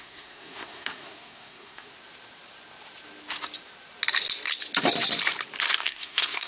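Thin clear plastic parts bag crinkling as it is handled, in dense crackly bursts from about three and a half seconds in, after a few faint clicks.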